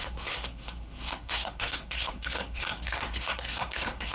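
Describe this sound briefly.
A deck of tarot cards being shuffled by hand, overhand.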